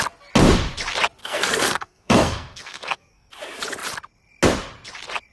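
Rubber balloon being twisted into a balloon animal: a string of about six short rubbing bursts, each sharp at the start and quickly fading, the later ones fainter.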